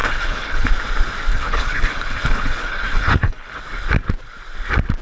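River water rushing and splashing around an inflatable raft in whitewater. About three seconds in the sound suddenly turns duller, and several dull thumps follow.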